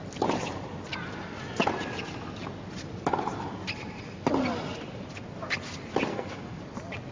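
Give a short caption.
Tennis ball struck back and forth by rackets in a rally on a hard court.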